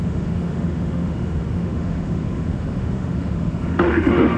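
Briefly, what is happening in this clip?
Munich U-Bahn B-Wagen with ASR drive pulling away.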